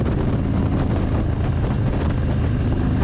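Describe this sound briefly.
Motorcycle engine running at road speed, its pitch rising and falling several times as the throttle is opened and rolled off, over steady wind noise.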